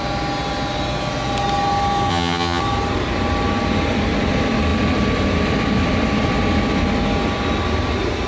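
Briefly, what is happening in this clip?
Goodman 95% AFUE gas furnace running in heat mode: a steady whir of its motors and burners with a faint constant whine.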